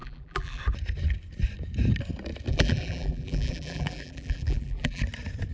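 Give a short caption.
Wind buffeting an action camera's microphone in an uneven rumble. Over it come many sharp scuffs and knocks as hiking boots and the camera pole scrape over granite rock.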